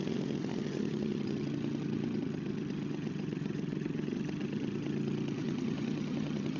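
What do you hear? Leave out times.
US41CC single-cylinder two-stroke gasoline model-airplane engine running steadily on a test stand, fitted with twin J-Tec canister mufflers and turning a 20x12 Master Airscrew propeller.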